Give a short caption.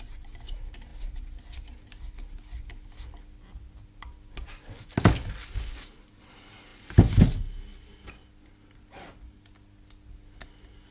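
Hands fitting new carbon brush units into a mobility scooter's DC motor.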